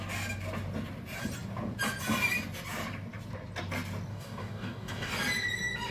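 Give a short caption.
Scania truck's diesel engine pulling a loaded 30-metre grain road train away slowly, with a steady low engine note, over repeated squeaks and creaks from the heavy trailers as they move.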